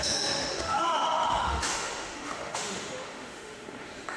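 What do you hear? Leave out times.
Badminton rackets striking a shuttlecock in a doubles rally.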